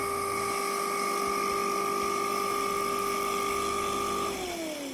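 Nova Voyager DVR drill press's direct-drive motor running with a steady whine while the bit is fed into a wooden block. About four and a half seconds in, the motor cuts off and the whine falls in pitch as the spindle spins down: the press stopping itself at the preset 3/4 inch depth.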